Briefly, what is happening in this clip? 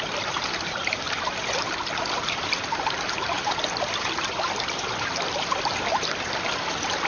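Stream water running steadily, a continuous babble of flowing water.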